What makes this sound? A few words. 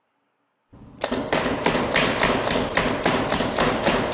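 paintball marker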